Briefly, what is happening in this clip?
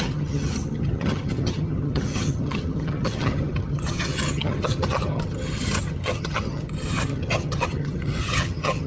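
Sidewalk chalk scraping over a concrete sidewalk as long lines are drawn: a run of short, irregular scratches over a steady low background noise.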